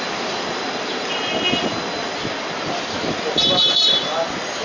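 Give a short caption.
Busy street ambience with passers-by talking, broken by a vehicle horn tooting.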